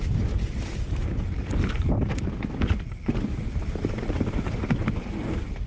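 Mountain bike rolling downhill on a dirt trail: wind rushing over the microphone, tyres running over dirt and fallen leaves, and frequent short clicks and rattles from the bike over the bumps.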